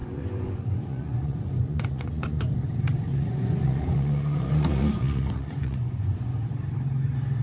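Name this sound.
vehicle engine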